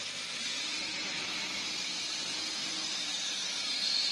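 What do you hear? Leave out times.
CNC band saw running, its blade cutting a wooden board under program control: steady machine noise.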